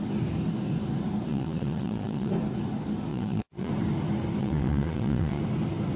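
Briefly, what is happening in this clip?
Steady jet-engine and airflow noise heard inside the cabin of an Emirates Boeing 777 in flight, low and even with a faint hum.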